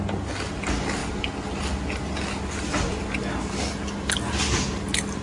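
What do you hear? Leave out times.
A person chewing and eating food, with soft, irregular mouth clicks and smacks over a steady low hum.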